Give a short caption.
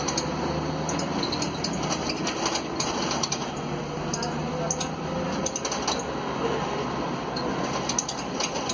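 Mercedes-Benz OM457LA diesel engine of an O500 UA articulated bus heard from inside the cabin while under way.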